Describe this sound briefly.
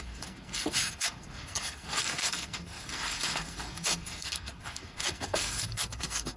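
Newspaper rustling and crinkling as sheets are handled and pressed down, with masking tape being pulled off the roll, in a string of short sharp crackles.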